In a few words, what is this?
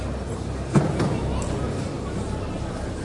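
spoon and cup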